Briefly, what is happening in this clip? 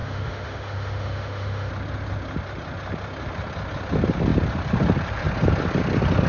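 Mitsubishi Fuso Fighter's 6D17 six-cylinder diesel idling with a steady low hum.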